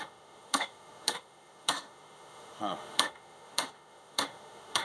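Hand hammer striking a red-hot steel bar to bend it around the pipe of a vise-held bending jig. Eight sharp metal strikes come about every half second, with a pause of about a second in the middle.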